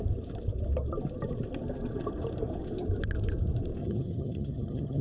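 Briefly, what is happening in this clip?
Muffled underwater water noise heard through a diving camera's housing.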